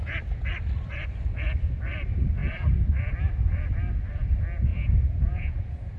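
Ducks quacking in a long run of short calls, about two or three a second.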